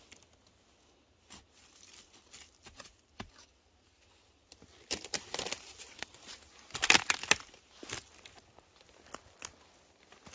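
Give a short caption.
Irregular rustling and crackling of dry forest-floor litter and brush being disturbed, with scattered sharp snaps.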